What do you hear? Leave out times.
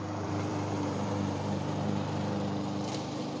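Walk-behind gas lawn mower running steadily while cutting tall grass.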